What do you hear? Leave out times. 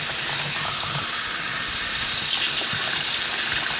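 Kitchen sink faucet running steadily, water pouring into the sink and splashing around a bathing baby; later a plastic cup is held under the stream and fills.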